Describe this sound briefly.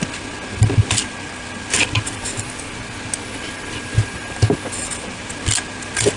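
Scattered light clicks and taps from soldering work: the soldering iron tip and wires knocking against the MOSFET's legs and the metal heatsink.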